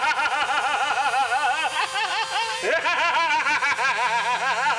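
A person's high, laugh-like vocal warble, its pitch wobbling rapidly up and down, in two long runs with a fresh start a little before three seconds in.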